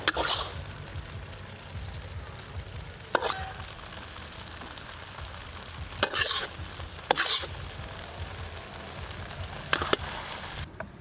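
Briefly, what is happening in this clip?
Thick sauce sizzling in a hot metal wok as a metal spatula scrapes and stirs it with rapid clicks.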